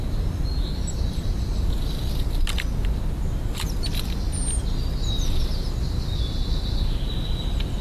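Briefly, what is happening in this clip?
Small garden songbirds chirping and calling at a seed tray.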